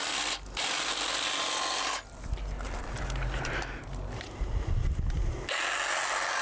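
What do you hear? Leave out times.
Hedge trimmer running while shearing thuja foliage, its reciprocating blades chattering.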